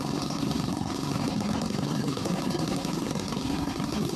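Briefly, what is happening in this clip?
Saito 125GK four-stroke glow model-airplane engine running on the ground, turning a propeller that is too large for it, on 5% nitro fuel.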